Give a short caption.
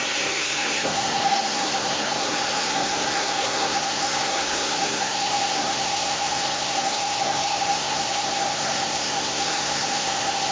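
Bridge-type granite edge cutting machine (SVM-1000) running with a steady, loud hiss.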